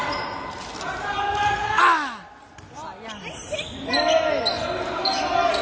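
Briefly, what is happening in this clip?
A basketball being dribbled and bouncing on a gym floor during a game, mixed with players' and onlookers' voices in a large gym.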